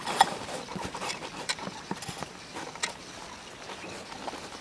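Young ducks pecking feed from a plate and dabbling in shallow water: a scatter of irregular clicks and taps, the sharpest about half a second in.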